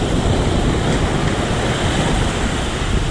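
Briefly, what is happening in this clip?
Surf washing onto a beach, with wind buffeting the microphone: a steady rushing noise.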